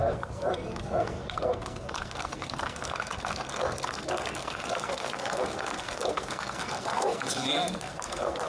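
Voices of onlookers around a show ring, with the quick footsteps of a handler running a large dog around the ring.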